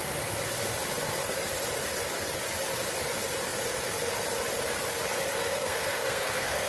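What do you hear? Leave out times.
Sawmill machinery running with a steady, even hissing noise, broken by two very brief dropouts.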